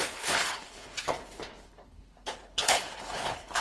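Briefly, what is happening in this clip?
Steel shovels digging into gravel and broken concrete rubble.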